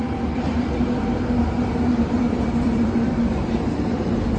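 Steady low rumble of a running engine with a held hum, swelling slightly near the end.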